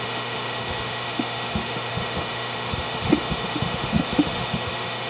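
Steady low electrical hum, with faint scattered knocks and thumps in the second half.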